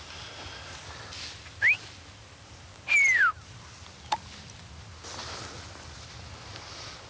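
A person whistling twice and loudly: a short rising whistle about one and a half seconds in, then a longer falling whistle a second later. A brief sharp click follows.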